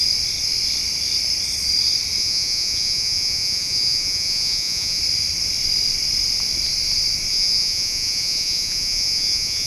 Forest Evening #3
Stereo field recording taken at 7PM EST deep in the woods of rural North Carolina on the eastern seaboard of the United States. Largely free of human sounds.
birds, nature, field-recording, insects, ambiance, breeze